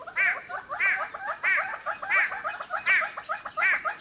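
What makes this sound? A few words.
animal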